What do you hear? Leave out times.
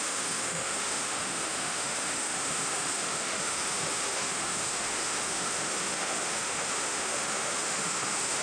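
Aerosol can of black Rust-Oleum spray paint hissing in long, steady sprays.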